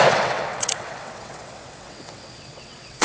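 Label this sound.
revolver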